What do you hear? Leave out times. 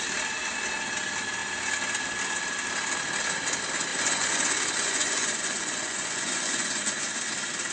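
Electric drill running steadily under load, boring a hole through the outrigger's runner rail and riser, with a faint steady whine over the grinding of the bit.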